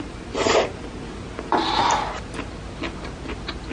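Light tabletop handling sounds: two soft rustles, a sharp knock a little under two seconds in with a brief scrape after it, then scattered faint light ticks, as a paper noodle cup and tableware are handled.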